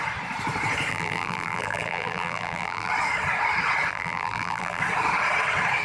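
Argo Bromo Anggrek express passenger coaches passing close by at speed: a steady rumble and hiss of steel wheels running on the rails.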